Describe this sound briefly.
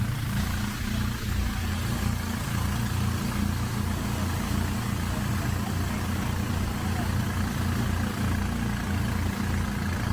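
A motor running steadily at an even speed, a continuous low rumble with no change in pace.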